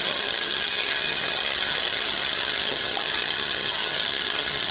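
Commercial kitchen exhaust hood fans running with a loud, steady rushing noise, with a few faint clicks of knives and utensils on the prep table.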